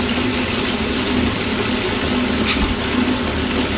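Water running steadily from a bathtub spout, pouring into a tub already deep in bubble-bath foam.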